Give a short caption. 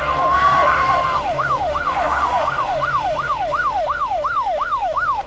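Fast yelping siren.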